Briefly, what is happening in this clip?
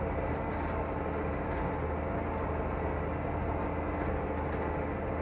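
Zetor 12145's six-cylinder turbo diesel engine running steadily under load while the tractor pulls a field drag, heard from inside the cab.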